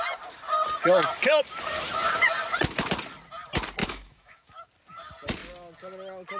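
Snow geese honking as a flock circles low over the decoys. Several sharp bangs of shotgun fire break in, two close pairs about three and four seconds in and another near the middle.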